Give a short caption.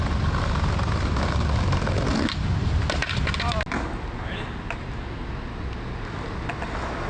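Skateboard wheels rolling over pavement with a steady rumble, broken several times by the sharp clack of the board popping and landing.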